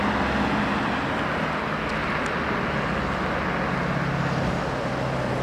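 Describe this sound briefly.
Cars driving past one after another on a wet road: engines running over a steady hiss of tyres on wet tarmac.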